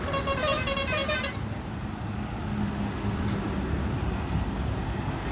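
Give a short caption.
Diesel tractor engines running as a convoy of tractors with trolleys drives past.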